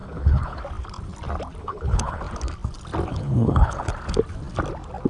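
A flat blade scraping and nicking grooves into a hard block of pressed oilseed cake bait, with scattered light clicks. Soft water sounds lie underneath.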